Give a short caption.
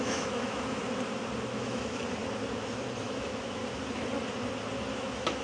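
Steady, dense buzzing of a large honey bee colony swarming over an opened wooden hive; the beekeeper calls it a strong, somewhat defensive colony.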